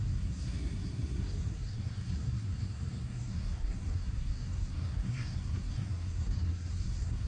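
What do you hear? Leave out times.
Insects chirping in a steady pulsing rhythm over a constant low rumble.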